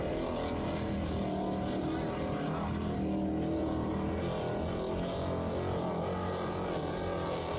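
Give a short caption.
Offshore racing powerboat's engines running at high speed: a loud, steady engine drone as the boat passes, with the rush of its wake and spray.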